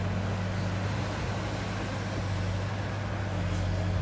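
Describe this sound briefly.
Sumitomo S265 long-reach excavator's diesel engine running steadily while its hydraulics work the 17-metre boom and bucket digging underwater.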